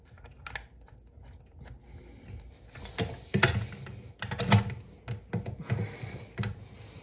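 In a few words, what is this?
plumbing fitting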